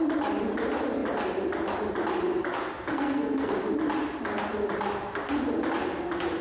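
Table tennis rally: the celluloid ball clicking off the bats and bouncing on the table in a quick, even rhythm, several clicks a second.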